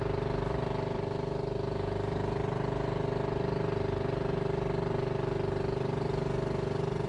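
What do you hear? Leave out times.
Small fishing boat's engine running steadily at one speed while under way.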